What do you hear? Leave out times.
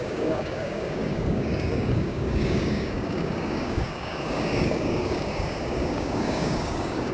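Sea surf washing over shore rocks, mixed with wind buffeting the microphone.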